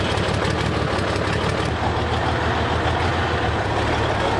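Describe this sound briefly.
A BMP-based armoured vehicle's 15.8-litre V6 diesel engine running steadily and loudly with a deep, even note, warming up shortly after a start.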